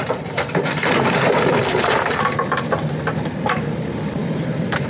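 Stones clattering as a JCB backhoe loader's bucket tips a load of rubble into a steel dump-truck bed: a dense rattle about a second in, then scattered knocks, over the steady hum of the diesel engine.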